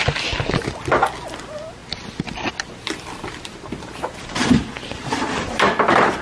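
Handling noise from a Bell Qualifier full-face helmet being taken out of its bag and turned over: scattered clicks, light knocks and rustling, with a few brief louder sounds in the second half.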